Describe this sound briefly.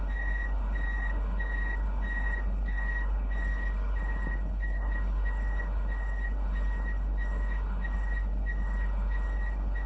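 An articulated lorry's reversing alarm giving steady, evenly spaced high beeps as the lorry manoeuvres, over a steady low hum.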